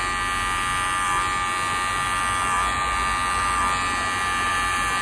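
Wahl Senior hair clippers running with a steady buzz as the blade trims along the forehead hairline.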